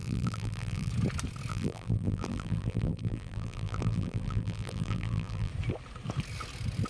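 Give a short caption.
Wind buffeting the microphone of a moving bike, with irregular knocks and rattles as it jolts over a rough dirt track.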